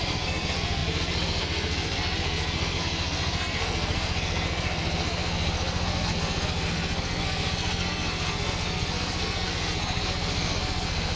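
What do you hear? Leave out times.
Band sawmill running steadily, its blade sawing lengthwise through a squared hardwood log. It keeps an even, unchanging running sound with a steady low hum.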